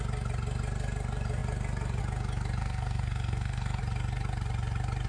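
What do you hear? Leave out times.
Mercury 90 hp outboard idling steadily out of the water, fed cooling water from a garden hose.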